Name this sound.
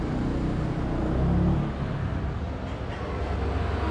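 traffic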